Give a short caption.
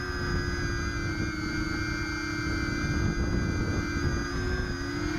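Brushless motors and propellers of a small quadcopter, heard from on board: a steady whine that wavers up and down in pitch as the throttle changes.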